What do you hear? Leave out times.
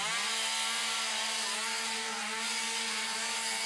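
Two-stroke chainsaws cutting limbs off a log: after a quieter start.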